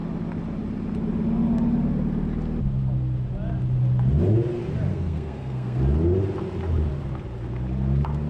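Car engines as cars drive off: a steady engine note for about three seconds, then a Nissan 350Z's V6 revving up and down several times as it pulls out and drives past.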